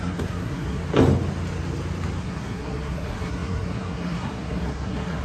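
Steady low machine hum, with one short thud about half a second in.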